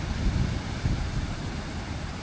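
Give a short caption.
Ocean surf breaking on coastal rocks.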